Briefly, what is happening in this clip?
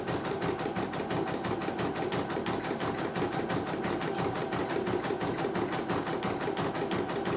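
CNY portable computerized embroidery machine stitching a design: a steady, rapid run of needle strokes.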